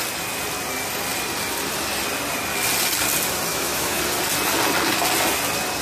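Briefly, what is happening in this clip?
Vacuum cleaner running on carpet with a steady high whine.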